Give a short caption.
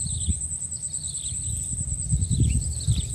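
Steady, fast-pulsing high insect trill.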